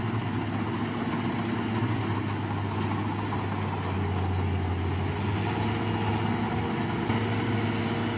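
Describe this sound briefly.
CLAAS Crop Tiger 30 tracked rice combine harvester running steadily under load as it cuts and threshes standing rice.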